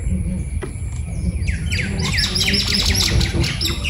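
A small bird's quick run of high chirps, about six a second, starting a little before halfway and lasting about two seconds, over a faint steady insect drone.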